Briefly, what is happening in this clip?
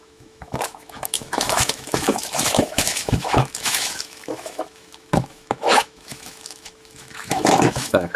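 Plastic shrink-wrap crinkling and tearing and cardboard rustling as a sealed trading-card hobby box is cut open and unwrapped, in irregular bursts of handling noise with short pauses between, over a faint steady hum.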